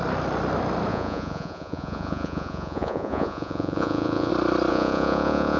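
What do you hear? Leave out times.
Yamaha YZ250F four-stroke single-cylinder motocross engine under way, its note climbing and stepping down again as the throttle opens and the gears change.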